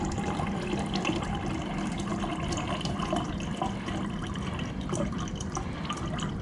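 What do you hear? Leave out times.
Refrigerator door water dispenser running a steady stream of water into a glass while a newly fitted water filter is flushed.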